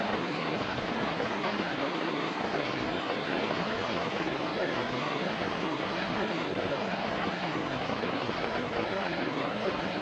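Steady, unbroken rush of water from Iguazu Falls, a huge waterfall.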